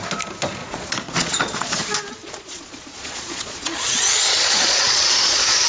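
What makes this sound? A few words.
chainsaw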